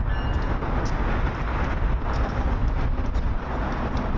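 Steady low rumble of a heavy vehicle, with a brief faint high squeal about half a second in.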